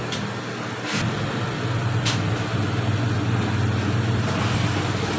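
Industrial sewing machine's motor humming steadily, growing louder about a second in, with a few light clicks.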